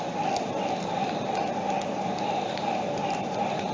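Low steady room hiss with a few faint, light clicks from a small plastic action figure being handled; the sharpest click comes about half a second in.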